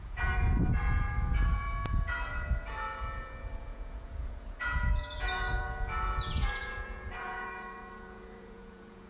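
Church bells ringing one after another, about a stroke every half second, each note ringing on over a low rumble, and fading out toward the end.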